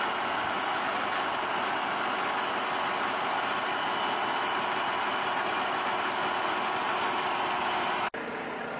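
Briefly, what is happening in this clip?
Volvo heavy-haulage truck's engine running steadily as the truck and its long multi-axle trailer creep along under a heavy load.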